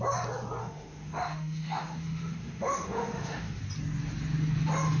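Pet dogs yipping and barking excitedly in short, separate bursts, about seven in all, as they beg to be fed.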